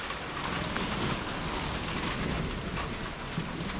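Heavy rain pouring onto a flooded paved lot: a steady hiss of drops splashing into puddles over a low rumble.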